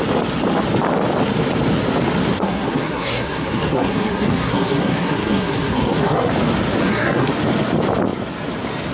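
Wind buffeting the microphone over the steady low rumble of a docked car ferry's engines running, with a sharp knock about two and a half seconds in and a louder thump near the end.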